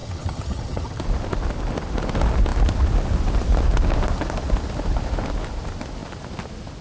前寮漁港, Magong City - Wind and Banner
Wind and Banner, In front of the temple, Next to the pier
Zoom H6+Rode NT4